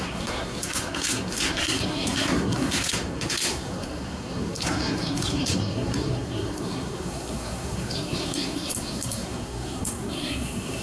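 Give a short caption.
Small birds chirping in short, repeated calls over a steady outdoor background hum. A few brief rustles and light clicks are mixed in.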